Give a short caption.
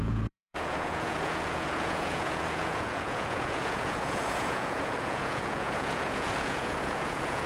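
Steady wind rush on a motorcycle-mounted action camera's microphone while riding.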